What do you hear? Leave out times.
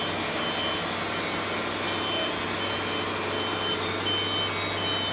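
Wood-Mizer LT70 sawmill running while the saw head is set up on the log.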